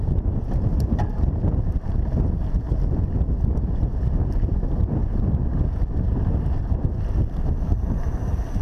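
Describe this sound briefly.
Wind buffeting the microphone of a bike-mounted action camera, over the low rumble of a mountain bike rolling on a dirt trail.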